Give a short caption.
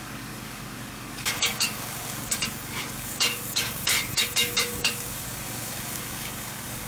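Egg frying on a hot flat steel griddle, with a steady sizzle throughout.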